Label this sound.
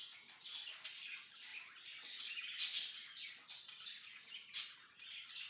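budgerigar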